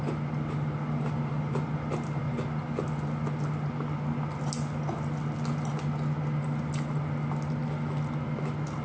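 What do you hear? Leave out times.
Eating sounds: fingers squishing rice and fried fish together on a plate and chewing.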